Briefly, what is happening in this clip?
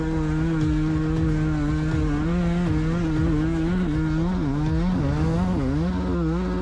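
Enduro dirt bike engine running at high revs under load on a steep climb, its pitch held high and wavering as the throttle is worked.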